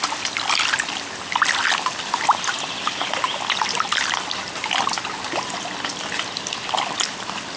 Lithuania, lake Tauragnas, waves
Waves on lake Tauragnas
Utenos apskritis, Lietuva, 5 June 2022